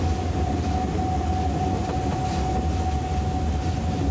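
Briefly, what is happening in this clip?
Inside a 185-series electric train running down the Usui Pass grade: a steady rumble of wheels on rail with a steady high-pitched hum over it and a few faint rail-joint clicks.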